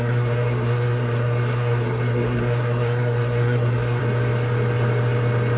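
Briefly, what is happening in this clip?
Metal lathe running steadily, its motor humming with a steady whine over it; no cutting is heard.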